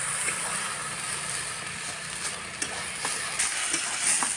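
Mashed potato and pointed gourd mixture frying in a hot metal kadai, with a steady sizzle and a spatula scraping and knocking against the pan as it is stirred, the strokes coming more often in the second half.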